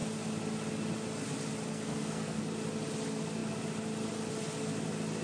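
Motorboat engine running steadily at cruising speed, a constant drone, with the rush of the churning wake and wind over the microphone.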